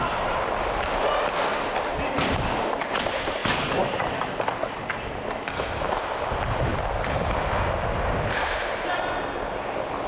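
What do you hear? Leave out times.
Inline hockey play: skate wheels rolling on plastic sport-court tiles.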